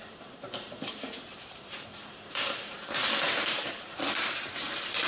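Sheets of paper rustling as they are lifted and turned over, in several short bursts starting about halfway through; before that, only faint room sound with a small click.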